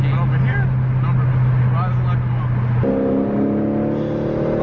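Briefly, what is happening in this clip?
Dodge Challenger R/T's 5.7-litre HEMI V8 heard from inside the cabin while driving, a steady engine drone that slowly climbs in pitch.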